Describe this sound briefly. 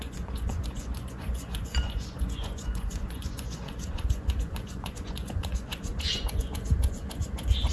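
Cat licking frozen treat cubes in a ceramic dish: faint, quick wet clicks of the tongue with occasional soft taps.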